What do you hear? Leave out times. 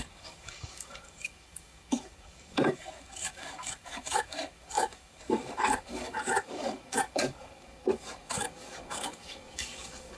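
Scissors snipping through quilt batting in short, irregular cuts, with soft rubbing as the batting is handled and pulled away. Faint.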